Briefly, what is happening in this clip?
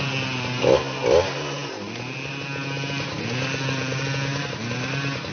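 Husqvarna 395XP two-stroke chainsaw running steadily at low speed. It is revved up and back down several times.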